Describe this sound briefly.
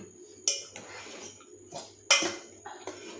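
Forks and spoons clicking against ceramic bowls and a steel pot while noodles are eaten, with a few short slurps of noodles in between.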